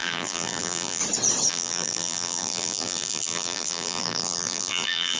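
Felt-tip marker scratching and squeaking faintly on paper as lines are drawn, with a couple of light ticks partway through and a brighter squeak near the end.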